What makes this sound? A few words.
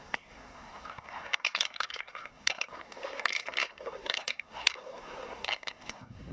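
clinking objects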